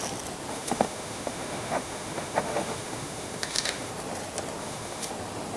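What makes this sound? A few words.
hand tool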